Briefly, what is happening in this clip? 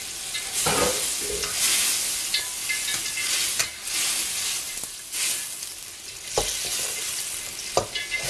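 Tomato and scrambled egg sizzling in oil in a wok while a spatula stirs them, with scattered clicks and scrapes of the spatula against the pan.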